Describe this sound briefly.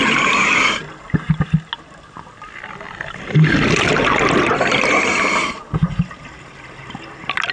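Scuba diver breathing out through a regulator underwater.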